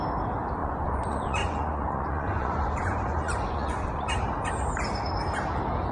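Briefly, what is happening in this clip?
Birds calling outdoors, short chirps and caws scattered throughout, over a steady low rushing background.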